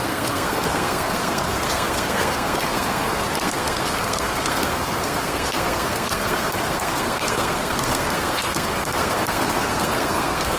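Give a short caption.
Steady rain falling: an even rushing wash of rain with the odd sharper drop tick scattered through it.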